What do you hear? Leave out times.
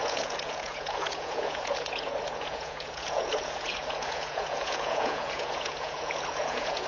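Herd of African elephants drinking at a waterhole: continuous splashing, trickling and pouring of water as they draw it up in their trunks and let it run out, with many small splashes and drips.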